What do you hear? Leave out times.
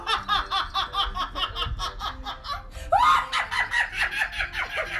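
A woman laughing hard in three long bouts, each starting with a high whoop and running on as a fast string of 'ha' pulses.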